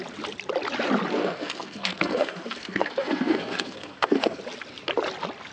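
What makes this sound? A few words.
kayak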